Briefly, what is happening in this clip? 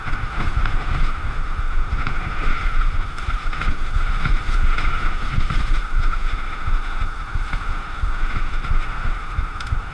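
Downhill mountain bike running fast down a rough gravel trail: steady wind buffeting on the action camera's microphone over the rumble of the tyres, with scattered knocks and clatter as the bike hits bumps.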